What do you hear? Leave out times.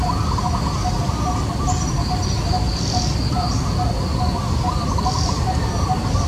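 Outdoor insect and bird ambience.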